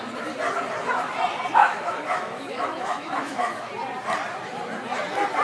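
People talking around the ring, with a dog barking over the chatter.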